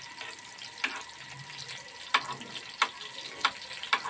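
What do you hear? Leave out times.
Sliced onions and whole red chillies frying in hot oil for a baghar (tadka), sizzling steadily, with a spoon clicking and scraping against the metal pan now and then. The onions are still frying on their way to brown.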